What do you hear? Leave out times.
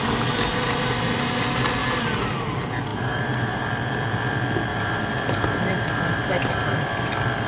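KitchenAid tilt-head stand mixer with a wire whisk beating cream cheese, butter and powdered sugar.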